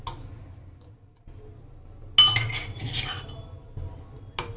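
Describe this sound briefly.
Metal utensils clinking and knocking against an aluminium pressure cooker: a handful of separate sharp strikes with a short ring.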